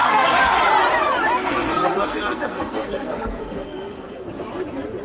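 A large crowd of young women chattering excitedly, many voices at once. It is loudest at the start and dies down over the first few seconds into a lower, steady babble.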